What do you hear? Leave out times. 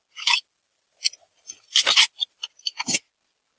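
A small parcel being cut open with a utility knife and its plastic wrapping handled: short crinkles and clicks in several clusters, with silent gaps between.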